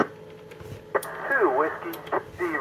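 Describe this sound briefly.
Amateur radio voices coming through the International Space Station's FM repeater and heard on a transceiver's speaker, thin with the highs cut off.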